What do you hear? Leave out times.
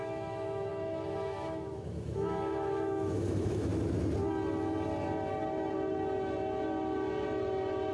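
Kansas City Southern diesel freight locomotive's multi-chime air horn, sounding three long blasts for the grade crossing as the train approaches and passes. Under and between the blasts the train rumbles, and its wheels clack on the rails as hopper cars roll by.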